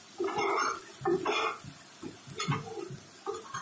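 A metal spoon scraping and clinking against a frying pan in a few short, uneven strokes as an egg-and-sausage omelet mixture is stirred so that it does not catch.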